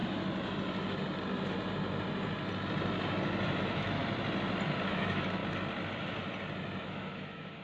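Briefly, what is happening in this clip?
Tractor engine running steadily under load while it drives a straw chopper, with the chopper's rotor and blower noise as it cuts stubble and blows chopped straw into a trailer.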